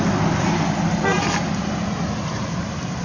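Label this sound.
vehicle engine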